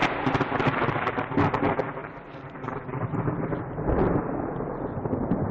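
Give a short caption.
Thunder from a lightning strike.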